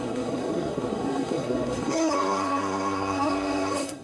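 Diesel locomotive running along the track, then its horn sounding one long blast of about two seconds, several tones together, starting about two seconds in and cutting off shortly before the end.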